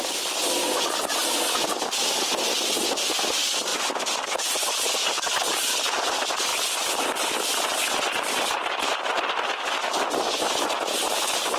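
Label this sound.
wind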